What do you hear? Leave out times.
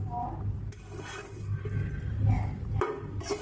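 Spatula scraping cooked shredded chicken out of a pan into a bowl, in repeated strokes.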